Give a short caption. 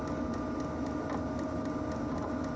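Running 5 kW Vevor diesel heater.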